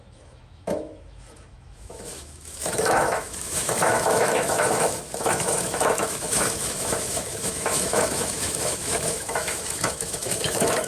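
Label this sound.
charcoal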